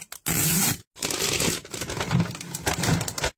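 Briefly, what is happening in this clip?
Toy packaging being torn open with its tear strip.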